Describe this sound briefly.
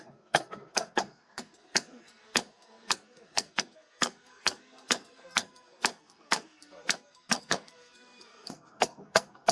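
Hammer tapping a caulking iron, driving fibre caulking into the plank seams of a wooden boat hull.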